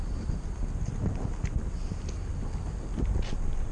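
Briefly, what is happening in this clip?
Low rumble and irregular knocks and rattles picked up by a camera mounted on an electric bike's handlebars as the bike is handled and moved.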